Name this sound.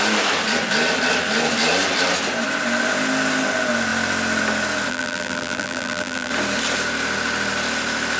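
snowmobile engine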